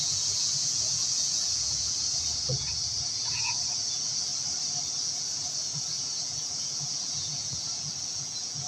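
Steady, high-pitched chirring of insects in the background, with one faint tap about two and a half seconds in.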